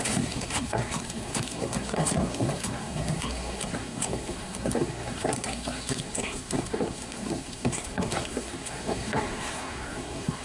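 A six-month-old labradoodle puppy gnawing on a pizzle (bully stick): irregular clicks and crunches of teeth on the chew, with one louder crunch near the end.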